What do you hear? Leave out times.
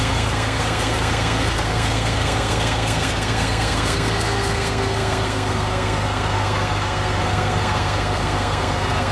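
Farm tractor engine running steadily while driving down the road, heard from on board.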